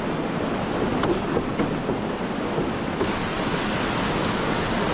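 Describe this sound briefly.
Steady rush of river whitewater churning over a low weir ledge, heard up close from a raft running through it.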